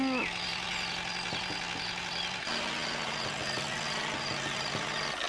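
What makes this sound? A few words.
cow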